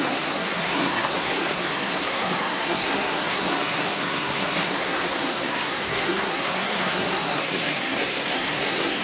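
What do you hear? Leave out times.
Mountain stream rushing steadily over rocks and small cascades.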